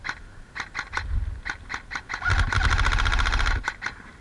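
KWA RM4 ERG airsoft electric rifle firing: a few scattered single shots, then a full-auto burst of rapid, evenly spaced shots over the whir of the motor and gearbox, starting about halfway in and cutting off abruptly about a second later.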